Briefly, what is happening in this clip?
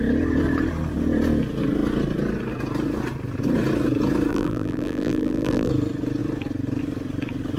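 KTM trail motorcycle engine running under way, heard from the bike itself.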